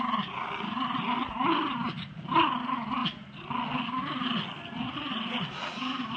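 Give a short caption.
Schipperkes play-growling in a rope tug-of-war.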